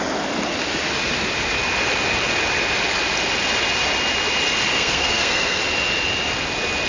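Sea washing steadily against a shingle beach, with wind. A faint, thin, steady high tone is held from about a second in.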